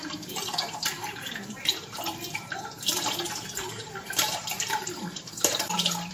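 Blended rice liquid trickling and dripping through a plastic strainer into a stainless steel pot, with short scrapes of a spoon working the rice pulp in the strainer.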